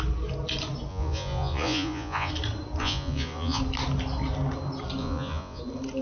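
About five sharp crisp clicks and cracks, spread a second or so apart, from firm guava fruit being broken and eaten, over a low rumble of handling noise.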